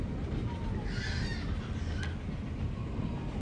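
Cabin noise inside a Volvo B8RLE city bus under way: a steady low rumble of diesel engine and road. A brief hiss comes about half a second in, and a single sharp click about a second later.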